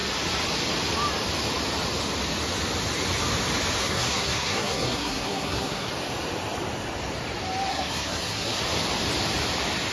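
Sea surf breaking and washing onto a sandy beach, heard from above as a steady rushing noise that swells gently.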